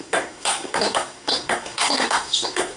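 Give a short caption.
Table tennis rally.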